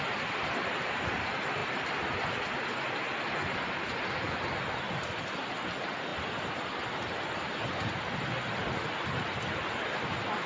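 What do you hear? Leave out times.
Heavy typhoon rain pouring steadily, a dense hiss of downpour on the street and roofs, with occasional brief low rumbles.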